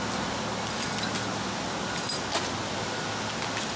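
Light metallic jingling and clinking from a walking dog's collar and leash hardware: a few scattered clinks, the loudest a pair about two and a half seconds in, over a steady low hum.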